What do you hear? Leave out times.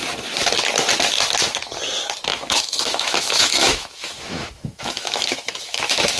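A mailed package being opened by hand.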